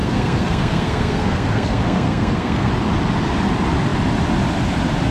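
Whitewater rapids of a waterfall rushing past at close range: a loud, steady roar that does not let up.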